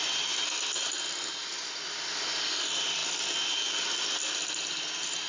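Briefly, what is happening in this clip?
Electric hand mixer running steadily, its twin beaters creaming butter and sugar in a glass bowl.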